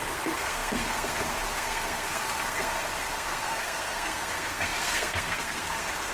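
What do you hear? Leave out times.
Fish gravy simmering in a frying pan over a gas burner: a steady bubbling hiss, with a few soft knocks as fried fish are laid into the pan.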